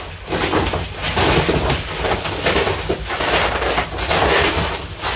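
Irregular rustling and knocking handling noises, a few each second, from an old wooden sideboard being worked open.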